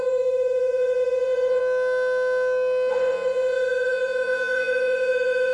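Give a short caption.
Loudspeaker blasting a loud, steady tone of about 500 hertz with fainter overtones, tuned to the natural resonant frequency of a wine glass to make its rim vibrate hard enough to shatter it.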